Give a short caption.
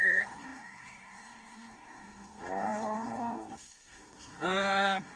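Cattle mooing as a herd is driven along, several drawn-out calls.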